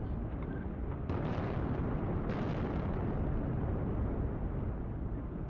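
Demolition collapse of concrete power-station cooling towers: a deep, continuous rumble, with two sudden sharper swells of crackle about one and a half seconds in and again a second later.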